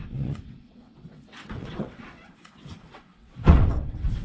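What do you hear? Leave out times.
Knocks and clunks of wooden barn gates and stall boards.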